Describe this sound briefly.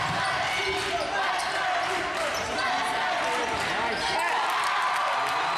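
Basketball game in a gym: a ball bouncing on the hardwood court and sneakers squeaking, under a constant din of crowd voices and shouting.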